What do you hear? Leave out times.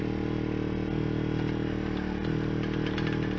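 Backhoe's engine running steadily as it powers the hydraulic boom and bucket digging into rocky dirt.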